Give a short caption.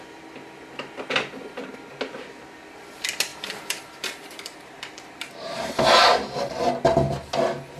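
Adhesive tape being worked by hand.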